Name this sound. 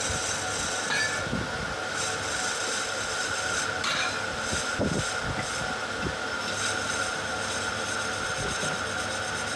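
lathe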